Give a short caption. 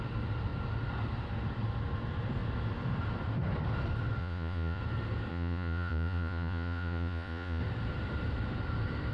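Running noise of a JR East E531-series electric commuter train heard inside the passenger car.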